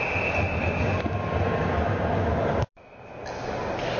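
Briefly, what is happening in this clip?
Hockey-arena din heard from the stands: a steady mix of skates on ice and crowd noise.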